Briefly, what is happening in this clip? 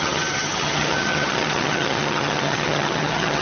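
Komatsu WA500-6 wheel loader's diesel engine revving up and down as it works.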